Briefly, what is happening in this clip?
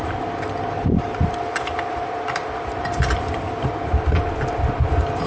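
Metal parts of a power planer clinking and knocking as they are handled: the aluminium gear housing, the armature, circlip pliers and a bearing puller. There are light clicks and several sharp metallic clanks.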